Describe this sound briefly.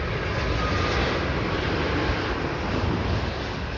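Boeing 787-8 Dreamliner airliner's jet engines on landing approach.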